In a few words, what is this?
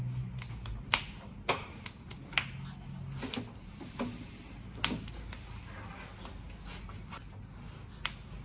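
hand taps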